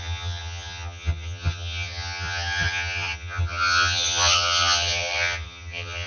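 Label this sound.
wild boar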